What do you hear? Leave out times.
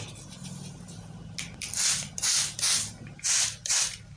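Handheld plastic trigger spray bottle misting water onto potted cacti.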